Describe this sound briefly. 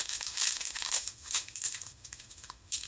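A trading card pack's wrapper being torn open and crinkled.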